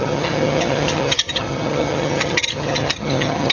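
Ratchet wrench turning the nut of a threaded screw puller on a truck cylinder head, giving about six sharp metal clicks and knocks at irregular intervals over a steady background noise.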